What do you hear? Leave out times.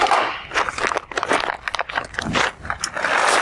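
Oak chips being tipped from a packet into a Soxhlet extractor's metal thimble.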